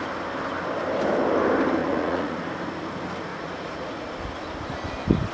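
Outdoor background noise on open ground: a broad rushing sound swells and fades about one and a half seconds in, and a short low thump comes near the end.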